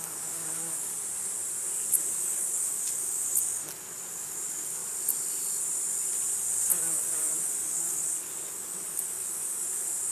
Kastna Tammik (oak grove)
small sounds around an ancient oak tree
18 July 2010, 15:02